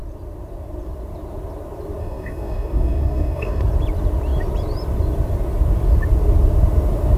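A low rumble that grows steadily louder, with faint short rising chirps scattered over it.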